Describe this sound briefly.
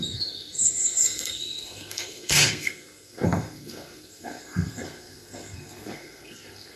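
Small knife cutting through raw carrots and knocking on a stone cutting board: a few separate sharp knocks and duller thumps with quiet gaps between.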